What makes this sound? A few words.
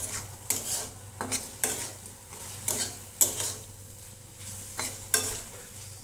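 spatula stirring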